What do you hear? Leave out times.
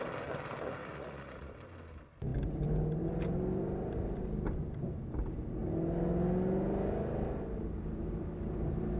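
2012 Ford Mustang GT's 5.0 Coyote V8 through Borla long-tube headers, off-road X-pipe, ATAK axle-back and deleted resonators, running loud on the road.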